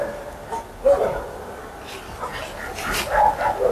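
A dog barking a few times, faint and distant.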